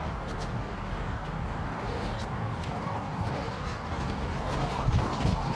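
Steady outdoor background noise, a low rumble with a hiss over it, broken by scattered light clicks and rustles.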